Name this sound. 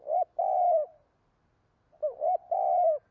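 dove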